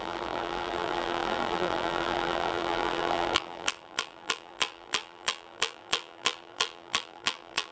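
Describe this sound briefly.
Hand hammer striking the axe blank on a steel anvil while forging.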